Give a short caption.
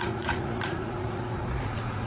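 A 52-inch Hunter Westminster ceiling fan with a bad capacitor, running with a steady low motor hum.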